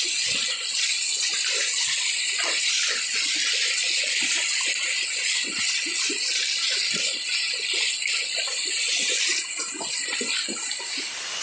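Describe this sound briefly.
Rushing water of a shallow stream, with the repeated irregular splashing of people wading through it on foot.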